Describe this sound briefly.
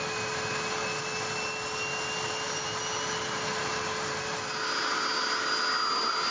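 Prototype wood-fired steam boiler being fired.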